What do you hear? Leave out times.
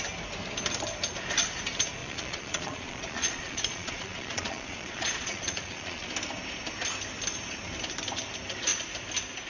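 Automatic syrup bottle washing, filling and sealing machine running: a constant mechanical clatter of clicks and clacks.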